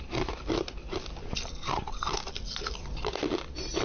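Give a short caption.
Hard clear ice being bitten and chewed close to the microphone: a long run of sharp crunches and cracks in quick succession.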